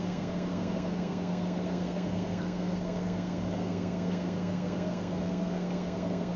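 A steady low machine hum with one constant tone, unchanging throughout.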